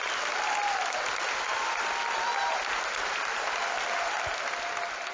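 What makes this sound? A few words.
applause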